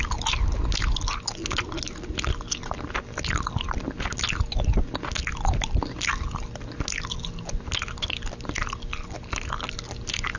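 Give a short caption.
Chewing gum close to the microphone.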